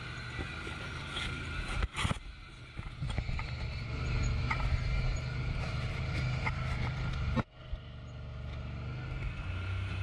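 Vehicle engine and road noise, a steady low drone of a vehicle under way. Two loud, sharp knocks break it, one about one and a half seconds in and another later on.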